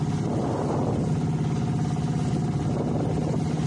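Fishing boat's engine running steadily at a constant speed, a continuous even drone with no change in pitch.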